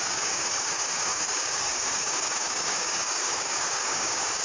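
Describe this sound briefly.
River in spate after rain pouring over a stone weir: a steady, even rush of falling water.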